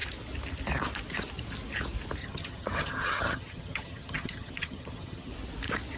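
A cat chewing: faint, irregular clicks and crunches, with a short louder crunch about three seconds in.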